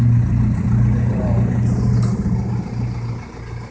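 A vehicle engine idling steadily with a low, even hum. It drops somewhat in level near the end.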